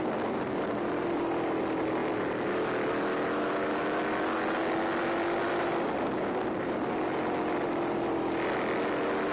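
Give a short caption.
Midwest Lights sprint car engine at racing speed, heard from the cockpit.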